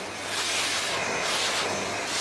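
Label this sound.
vacuum cleaner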